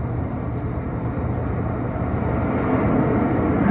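Recorded ocean waves playing in the background: a steady wash of surf that slowly swells louder.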